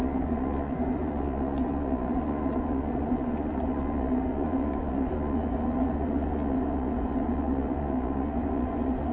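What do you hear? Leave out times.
Airbus A320 jet engines and rushing air heard from inside the cabin in flight: a steady, unchanging drone with a constant hum.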